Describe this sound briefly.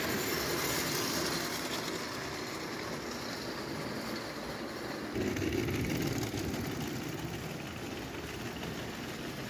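0 gauge tinplate model trains, among them a spirit-fired Bing live steam locomotive, running on metal track.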